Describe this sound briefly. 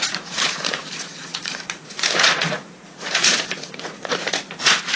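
Sheets of paper being handled, folded and shuffled, rustling and crinkling in a series of short, irregular bursts.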